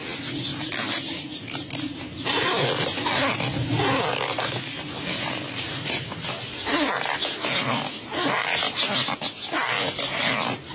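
Plastic grafting film crackling and rustling in irregular bursts as it is pulled, stretched and wrapped tightly around a walnut graft union.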